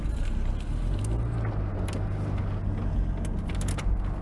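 Engine of a small supercharged manual car running at low speed, heard from inside the cabin as it creeps across a lot to park, with a few brief clicks near the end.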